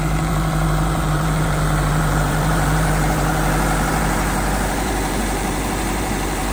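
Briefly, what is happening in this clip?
Trailer-mounted 420 cfm road compressor running at a steady idle, a constant low engine hum.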